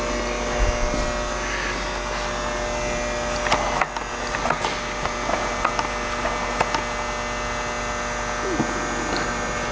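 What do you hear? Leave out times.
Steady electrical hum, with scattered sharp clicks and knocks.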